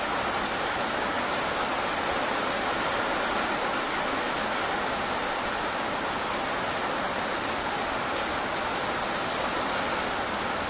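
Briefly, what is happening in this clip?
Heavy rain falling steadily: a dense, even hiss with scattered sharp ticks of individual drops striking a surface.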